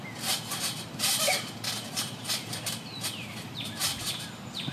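Trampoline springs squeaking and creaking as children bounce on the mat, in repeated short bursts with a few brief falling squeaks.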